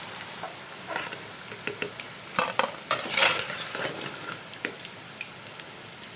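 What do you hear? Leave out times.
Cornflour-coated paneer cubes sizzling in hot oil, with scattered scrapes and clinks from a slotted spatula in the pan as the fried cubes are scooped out.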